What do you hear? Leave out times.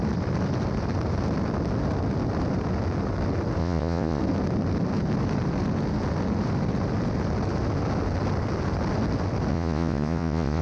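Yamaha R3's parallel-twin engine with a full exhaust running flat out near 190 km/h, under heavy wind rush on the microphone.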